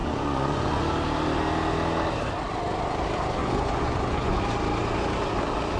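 Honda CG Titan motorcycle's single-cylinder engine running close by at a steady speed, its pitch holding level for the first couple of seconds and then sinking under a steady rush of road and wind noise.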